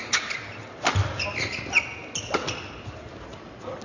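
Badminton rally: a quick irregular series of sharp racket hits on the shuttlecock, most of them in the first three seconds, with short squeaks of court shoes in between.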